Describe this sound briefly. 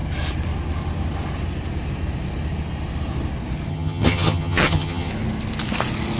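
Steady low rumble of road traffic.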